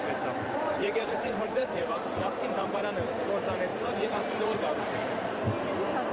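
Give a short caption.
A man speaking Armenian, continuous talk with the natural rise and fall of speech.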